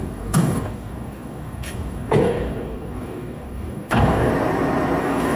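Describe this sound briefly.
Sharpe 1880CL engine lathe running steadily under its 10 hp motor.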